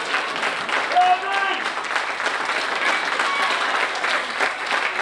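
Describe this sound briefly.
Audience applauding steadily through a curtain call.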